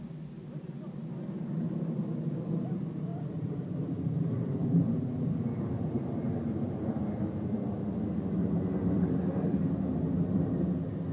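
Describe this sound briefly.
Jet engines of a C-17 Globemaster III transport running overhead.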